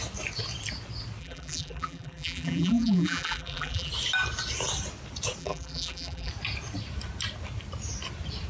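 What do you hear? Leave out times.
Mealtime eating sounds: people chewing cooked moringa pods, with scattered small clicks and clinks of a metal spoon against ceramic bowls and plates.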